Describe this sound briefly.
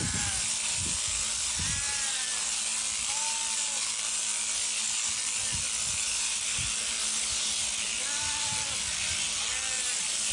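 Mechanical sheep-shearing handpiece on a jointed drive arm running steadily as it clips through a sheep's fleece, a constant buzzing hiss.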